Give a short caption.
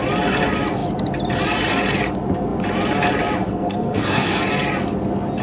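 A newborn calico kitten, about a week old, mewing over and over in thin, pitched cries.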